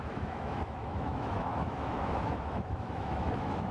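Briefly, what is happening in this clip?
A freight train of autorack cars rolling past, a steady rumble of steel wheels on the rails with a thin high whine running through it. Wind buffets the microphone.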